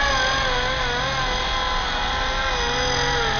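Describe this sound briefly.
Esky HB CT electric RC helicopter hovering and flying low: a steady motor-and-rotor whine whose pitch wavers up and down as the throttle is worked.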